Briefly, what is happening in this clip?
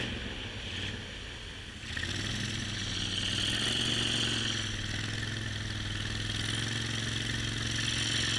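Jon boat's outboard motor running steadily at speed.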